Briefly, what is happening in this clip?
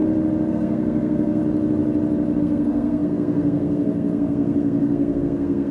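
Federal Signal 2T22A dual-tone rotating outdoor warning siren sounding its steady Alert signal during a test: a sustained two-tone chord that drifts slowly lower in pitch and a little softer.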